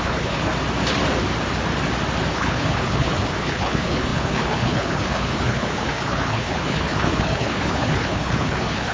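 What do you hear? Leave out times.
Steady rushing of shallow river water flowing over the gravel, with a few brief splashes standing out from it.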